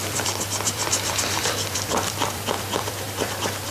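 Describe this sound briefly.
White eraser rubbing against a glossy plastic Ghostface mask, working off black scuff marks: faint, quick, irregular scratchy strokes.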